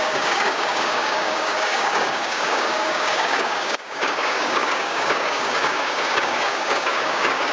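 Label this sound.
punch press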